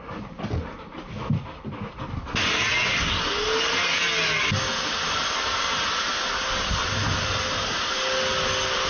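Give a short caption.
A motor-driven machine running with a steady whirring hiss.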